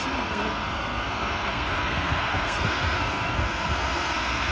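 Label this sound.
jet engine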